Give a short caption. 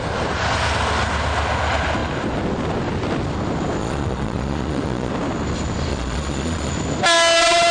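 Passenger train hauled by an EMD GT22CW diesel-electric locomotive approaching with a low, steady rumble.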